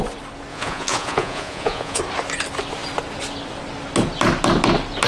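Hammer driving nails through stucco wire lath into the wall: a quick run of sharp strikes at the start, a few light taps, then steady repeated blows about three or four a second from a little past halfway.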